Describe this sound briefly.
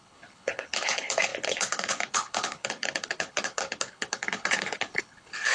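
Fingernails tapping and scratching rapidly close to the microphone.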